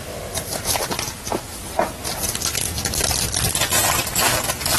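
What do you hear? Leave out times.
Gold foil trading-card pack wrapper (Panini Gold Standard) being torn open and crinkled by hand.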